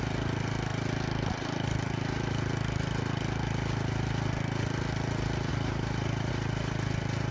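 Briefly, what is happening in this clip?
Planet Jr tractor engine running steadily as the tractor pulls finger weeders down a crop row.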